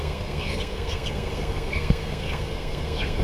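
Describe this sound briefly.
Young aseel chickens peeping: many short, high, falling cheeps scattered throughout, over a steady low rumble.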